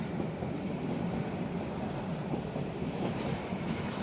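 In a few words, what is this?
train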